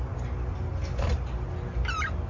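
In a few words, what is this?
budgie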